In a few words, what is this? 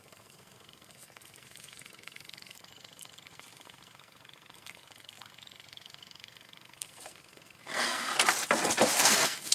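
splashing water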